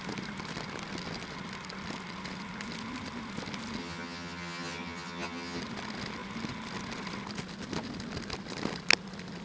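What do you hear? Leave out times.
Steady riding noise from an electric bicycle on a grassy track: a continuous hum with faint steady tones.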